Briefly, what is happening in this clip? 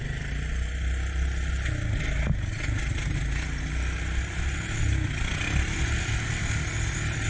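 Three-wheeled ATC engine running steadily under way on a trail ride.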